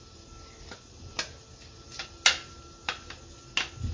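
A metal spoon clicking and knocking against the inside of a plastic blender cup while stirring thick carrot-cake batter: about seven irregular sharp clicks, the loudest about halfway through.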